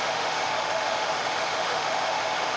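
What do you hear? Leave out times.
Film projector running: a steady, fast mechanical clatter with a whirring hum that does not change.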